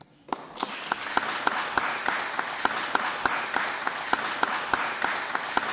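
Audience applauding in a hall: a few scattered claps, then many hands clapping together, steady and dense, from about half a second in.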